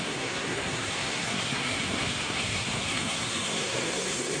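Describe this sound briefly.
Steady rush of flowing and falling water from a waterfall and stream.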